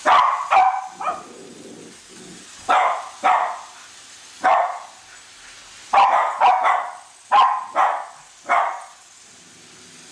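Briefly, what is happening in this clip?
Cavalier King Charles spaniel barking at a toy train, in short sharp barks, some single and some in quick runs of two to four.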